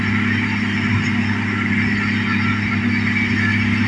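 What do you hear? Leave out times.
New Holland tractor's diesel engine running with a steady, even drone as it pulls a disc harrow across the field.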